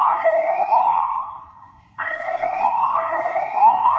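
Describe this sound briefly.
Fire alarm speakers sounding the whoop tone in a code-3 pattern.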